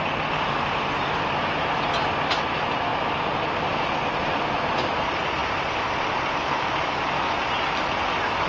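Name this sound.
traffic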